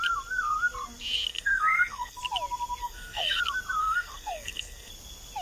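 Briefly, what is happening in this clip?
Forest soundscape: assorted bird chirps and falling whistles over a steady, high insect drone.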